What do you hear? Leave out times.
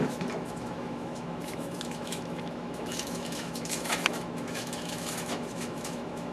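Plastic wrappers of individually wrapped American cheese slices crinkling as they are peeled off, in short irregular rustles and clicks over a steady low hum.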